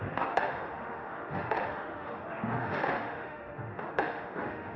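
Squash ball being struck by rackets and hitting the walls during a rally: several sharp cracks, the loudest about half a second in and again about four seconds in, over a steady hall din.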